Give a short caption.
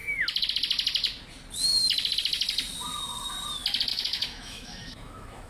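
Bar-winged prinia (ciblek) singing at full intensity, 'ngebren'.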